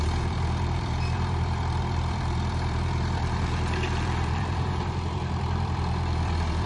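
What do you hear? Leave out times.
Mahindra 575 tractor's diesel engine running steadily while it drives the hydraulics that raise a loaded tipper trailer bed.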